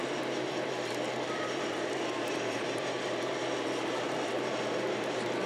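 Radio-controlled scale DAF XF trucks driving, their onboard sound modules playing a steady diesel engine drone over a constant low hum.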